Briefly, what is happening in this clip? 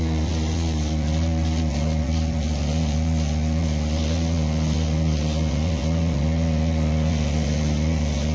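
Engine-driven fire pump running steadily at constant speed, feeding two hose lines, with the steady hiss of water jets spraying onto burning tyres.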